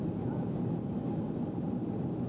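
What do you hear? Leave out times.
Steady cabin noise of an Enter Air Boeing 737 jet airliner in flight: engine and airflow rumble, with a faint steady tone running through it.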